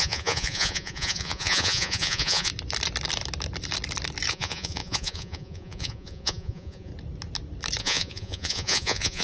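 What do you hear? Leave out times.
Foil Panini Prizm basketball card pack being torn open and crinkled by hand.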